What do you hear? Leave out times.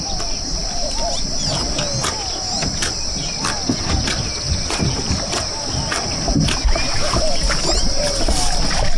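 Hands squeezing and mixing soft, crumbly dough in a glass bowl, with squishing and rustling.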